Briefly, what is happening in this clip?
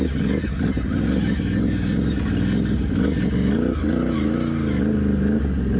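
Can-Am Renegade XMR 1000R ATV's V-twin engine running through an RJWC Mud Edition dual slip-on exhaust under way, the revs rising and falling a few times with the throttle.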